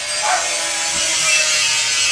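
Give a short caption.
A power cutting tool, a grinder-type cut-off, cutting through metal tubing.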